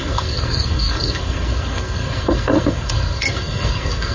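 Insects trilling steadily in a high thin tone, pulsing briefly in the first second, with a few short sharp clicks about halfway through.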